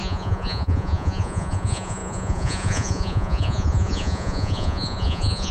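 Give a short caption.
Small birds chirping and singing, many short high notes repeated throughout, over a steady low background rumble.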